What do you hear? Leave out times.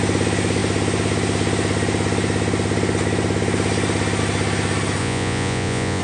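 Log bandsaw mill running steadily, with a constant engine-like hum and rattle, while sawing a log into beams.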